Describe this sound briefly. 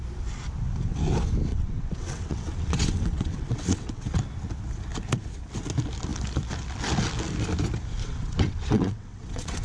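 Cardboard box and plastic-bagged brake parts being handled and unpacked: repeated rustling, crinkling and small knocks over a steady low rumble.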